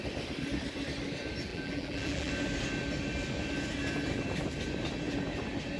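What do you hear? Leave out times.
Freight cars (mostly loaded tank cars and covered hoppers) rolling steadily past at trackside: a continuous rumble of steel wheels on rail with wheels clicking over the rail joints. A few steady ringing tones sit above the rumble.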